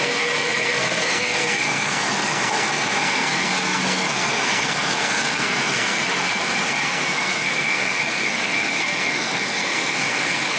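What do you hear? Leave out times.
OO-gauge model trains running on a layout: the steady whine of a locomotive's electric motor over the rattle of wagon wheels on the track, swelling slightly a few times as the train passes close.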